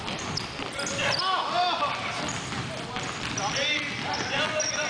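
Basketball bouncing on a hardwood gym floor during play, with players' indistinct calls and short squeaking sounds echoing in the hall.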